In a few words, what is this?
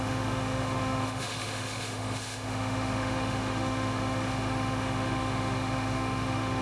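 feed chopper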